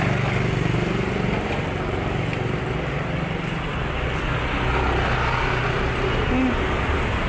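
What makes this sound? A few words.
engine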